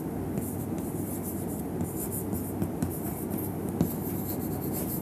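Chalk writing on a chalkboard: short scratchy strokes and occasional light taps as words are written.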